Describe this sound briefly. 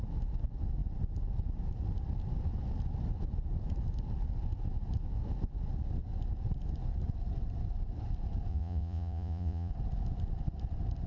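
Steady rush of airflow over a camera mounted on a hang glider's wing in flight, strongest in the low end.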